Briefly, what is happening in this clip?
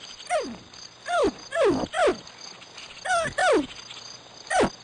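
A series of short pitched animal calls over a faint steady background.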